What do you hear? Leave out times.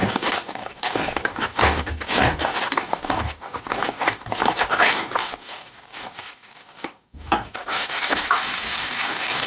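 Steel machete blade being sharpened by hand with a whetstone.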